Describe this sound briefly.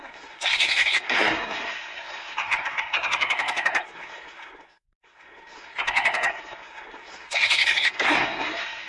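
Dolphin calls: trains of rapid clicks mixed with high whistles that fall in pitch.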